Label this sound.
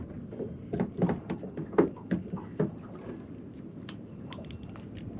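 boat gear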